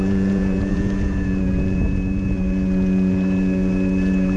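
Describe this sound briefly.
Aeronaut Princess RC model boat's electric drive motor running at a steady cruising speed, with a steady hum and a thin high whine, over water rushing along the hull.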